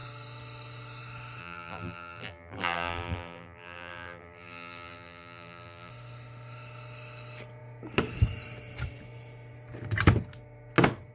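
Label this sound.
air flow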